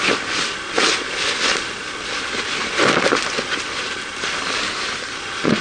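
Rustling of a padded jacket being taken off and handled, loudest a little past halfway, with a single sharp knock near the end as it is laid down.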